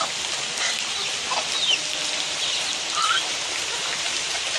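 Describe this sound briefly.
Steady outdoor hiss with scattered short bird chirps and faint animal calls.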